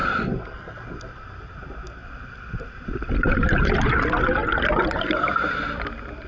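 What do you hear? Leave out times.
Scuba diver breathing through a regulator underwater.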